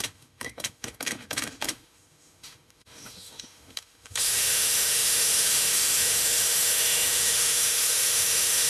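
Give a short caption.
A Bosch 18V cordless drill spinning a wire wheel brush against a steel hatchet head: a steady whine over a scratching hiss.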